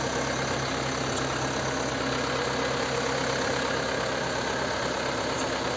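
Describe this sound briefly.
Komatsu PC130 hydraulic excavator's diesel engine idling steadily.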